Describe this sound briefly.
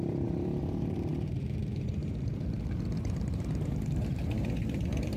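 A line of motorcycles, cruisers and sport bikes, riding slowly past one after another with their engines running at low revs.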